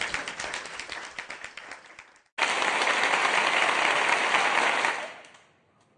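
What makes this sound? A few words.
crowd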